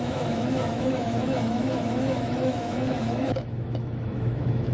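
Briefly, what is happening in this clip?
Café countertop blender running on a strawberry banana juice, its pitch wavering as the fruit churns.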